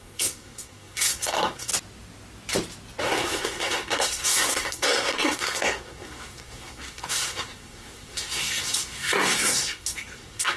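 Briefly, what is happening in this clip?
Plastic takeaway containers and sauce cups being handled and set down on a foil-covered table.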